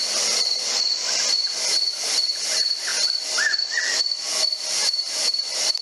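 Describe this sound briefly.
Night insect chorus of crickets and katydids.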